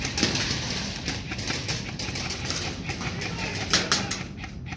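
Airsoft guns firing across the field: irregular sharp clicks and pops, several a second, with one louder crack about four seconds in.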